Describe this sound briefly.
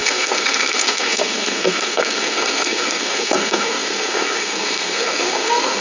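Kitchen knife chopping half an onion on a cutting board.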